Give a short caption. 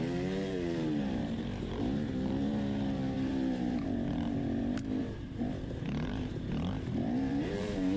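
Dirt bike engine under hard riding on a rough trail, revving up and falling back again and again.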